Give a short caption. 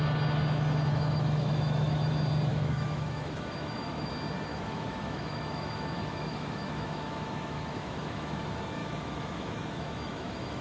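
Cabin noise of a Beechcraft Premier I business jet taking off and climbing: its twin Williams FJ44 turbofans at high power give a steady drone with a low hum and a layer of steady whining tones.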